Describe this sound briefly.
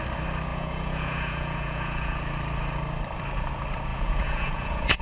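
Motorcycle engine running steadily on a dirt road ride, its pitch shifting a little with the throttle.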